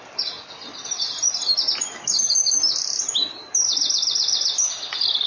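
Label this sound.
bird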